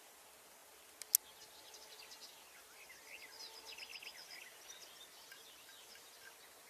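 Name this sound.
birds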